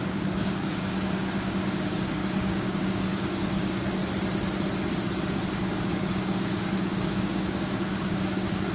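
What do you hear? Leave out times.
GOLDFIST automatic carpet washing machine running: a steady electric motor hum under the hiss of water jets spraying onto the rotating brushes and the rug.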